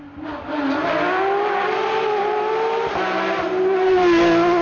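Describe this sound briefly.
Rally car engine running hard.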